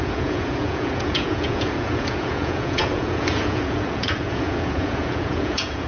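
A few sharp, separate metallic clicks as a ratchet with a 19 mm socket is worked on the brake caliper carrier bolts, over a steady low background hum.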